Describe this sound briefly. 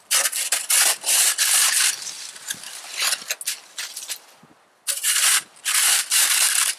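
Red plastic snow shovel scraping and crunching into deep snow and throwing it, stroke after stroke.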